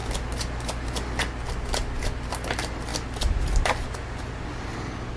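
A deck of oracle cards being shuffled by hand: a run of quick, irregular card snaps and flicks, over a faint steady low hum.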